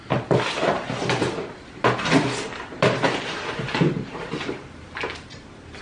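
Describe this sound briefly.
Potting mix being scooped from a plastic tub and poured into a terracotta pot: irregular gritty rustles and pours, scrapes of the scoop against the tub, and a few light knocks.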